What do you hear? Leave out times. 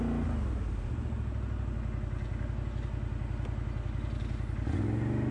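ATV engine running under the rider as it drives through muddy water.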